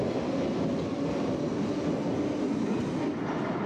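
London Underground tube train running out along the platform, a loud steady rumble and rattle of wheels and motors. The sound thins a little about three seconds in as the last car clears the platform.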